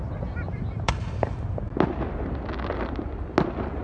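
Consumer fireworks going off: five sharp bangs at irregular intervals, the two loudest about two seconds and three and a half seconds in, with a spell of crackling between them.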